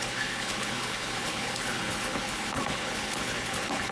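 Small taps and light water splashes from hands and a plastic doll moving in a plastic baby bathtub, with one sharper tap a little under three seconds in and a couple of smaller ones near the end.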